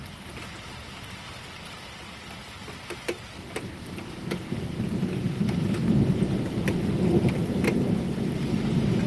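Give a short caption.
Rolling thunder.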